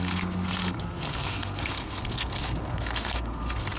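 A sheet of white paper being crumpled and crinkled in the hands: a steady run of irregular crackles.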